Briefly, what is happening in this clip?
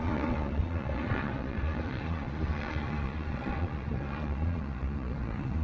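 Twin turboprop engines of a Dash 8 Q400 airliner running as it rolls along the runway, with a strong low hum.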